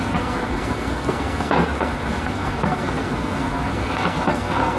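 Silicone spatula stirring sliced red onions in vinegar in a ceramic bowl, giving a handful of short, soft taps and wet slides against the bowl, over a steady background hiss.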